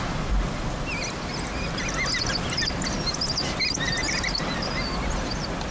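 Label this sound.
wild dog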